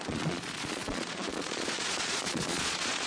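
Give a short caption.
Many fireworks going off at once: a dense, unbroken barrage of bangs and pops from bursting rockets and firecrackers.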